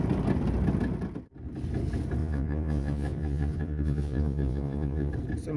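Small fishing boat's outboard motor idling, a steady low drone with a light regular ticking about four times a second. The sound drops out briefly about one and a half seconds in, then resumes.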